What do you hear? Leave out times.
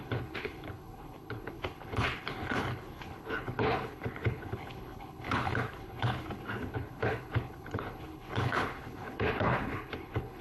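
Irregular plastic clicks and knocks from a YuXin Little Magic 6x6 speedcube as its loose centre screws are tightened with a small screwdriver.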